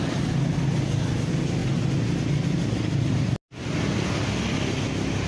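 Steady low engine rumble of a motor vehicle running close by on the street. It is cut by a split-second dropout about three and a half seconds in.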